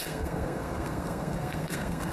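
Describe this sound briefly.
Light handling of a cigarette and its cardboard pack.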